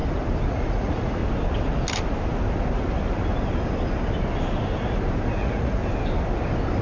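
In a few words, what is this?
outdoor ambience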